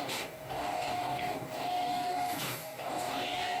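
HP large-format printer printing, faint: the print-head carriage whines steadily on each pass across the sheet, four passes of just under a second each with short pauses between, and two brief clicks.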